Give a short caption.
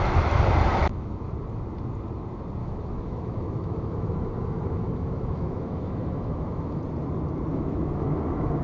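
Airbus A350-1000's Rolls-Royce Trent XWB jet engines rumbling low and loud on the landing roll, swelling several times.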